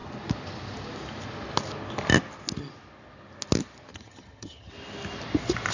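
Handling noise of a phone held and moved close to its microphone: scrapes and a series of sharp clicks and taps, the loudest a little over two seconds in.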